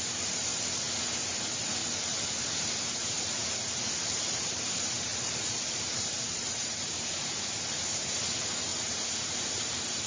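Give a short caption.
A row of oxy-fuel cutting torches on a gantry cutting machine hissing steadily as they burn through a steel plate.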